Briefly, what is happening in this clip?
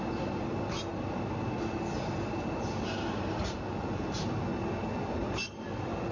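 Paper cutlery molding machines running.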